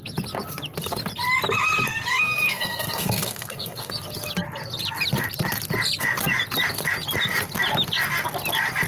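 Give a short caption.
Baby chicks peeping and cheeping, with many short high chirps and a few longer, louder calls.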